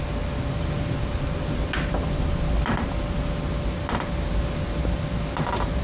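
Four short sharp clicks, a second or so apart, over a steady low rumble of wind and a faint steady hum.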